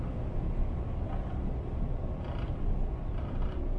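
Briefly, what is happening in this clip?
Steady road and engine rumble heard from inside a semi-truck cab cruising at highway speed, with a few brief voice-like sounds mixed in.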